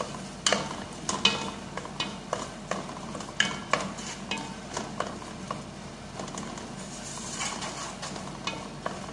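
Wooden spoon stirring and mashing chopped tomatoes in an aluminium cooking pot, with irregular knocks and scrapes of the spoon against the pot, over a low sizzle of the tomatoes cooking.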